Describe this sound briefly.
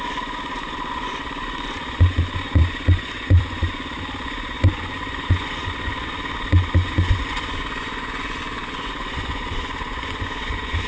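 Off-road dirt bike engines running steadily at low trail speed.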